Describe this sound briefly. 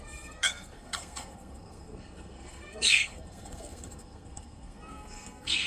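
Budgerigars giving short, sharp chirps and squawks, about half a dozen spread out.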